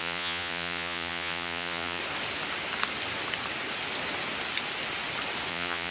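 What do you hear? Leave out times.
Steady rain falling on rainforest ferns and foliage, an even patter with a few sharper drips standing out.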